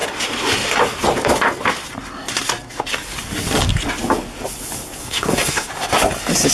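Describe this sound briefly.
Loose sheets of patterned scrapbook paper from a paper pad being handled and turned over, making repeated short rustles and taps.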